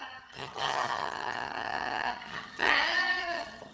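An angry lynx growling: a harsh growl of about two seconds, then a louder, wavering yowl that rises and falls in pitch near the end.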